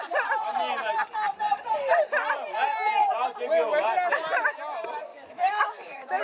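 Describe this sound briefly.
Chatter of several people talking over one another.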